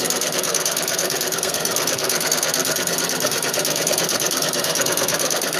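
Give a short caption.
Feiyue multi-needle embroidery machine stitching steadily: a fast, even mechanical clatter of the needle bar.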